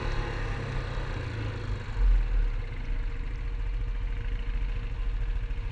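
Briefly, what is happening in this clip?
Yamaha ATV engine running steadily while riding along a gravel trail.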